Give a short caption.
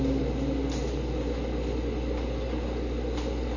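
Aquarium equipment running: a steady low hum with bubbling water from the air line, and scattered small pops or clicks.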